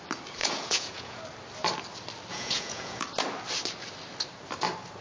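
Tennis ball impacts on an outdoor hard court: a series of sharp pops from racket strikes and ball bounces, roughly one every second or so. The loudest comes a little past the middle, with softer shoe scuffs in between.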